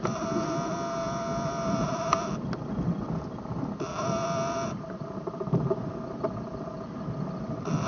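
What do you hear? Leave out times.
Camcorder zoom motor whining as the lens zooms in, in three stretches.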